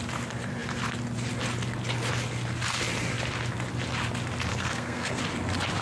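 Footsteps crunching softly on dry grass and fallen leaves, a scattering of faint irregular steps.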